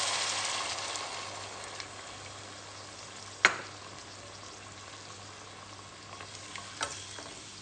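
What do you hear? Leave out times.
Chicken pieces sizzling in a pot.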